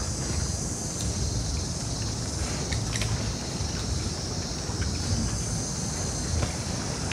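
Steady, high-pitched chorus of insects, with a few faint short clicks.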